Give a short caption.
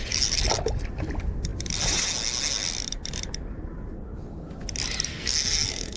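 Spinning reel being cranked to retrieve a jig, its gears and rotor making a steady whirring, ratcheting sound.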